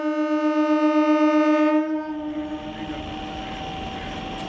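An Indian Railways MEMU electric train's horn sounds one steady note and cuts off about two seconds in. A train's electric traction equipment then runs with a steady whine over a rumble as it moves off.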